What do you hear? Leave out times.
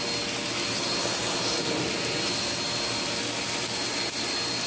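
Vacuum cleaner running steadily with a constant whine as its floor head is pushed over a hardwood floor, sucking up scattered confetti and small debris. A few short clicks stand out.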